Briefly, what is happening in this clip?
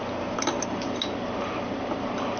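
A few light metallic clicks from an adjustable wrench being set and fitted onto the tach drive of a Harley-Davidson Ironhead Sportster engine case, ahead of loosening it.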